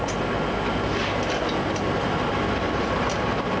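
Steady mechanical clatter from office machines, with computer keyboard typing, cutting off suddenly near the end.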